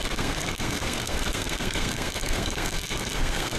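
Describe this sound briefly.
Footsteps crunching through deep fresh snow: an irregular run of soft crackles over a steady low hiss.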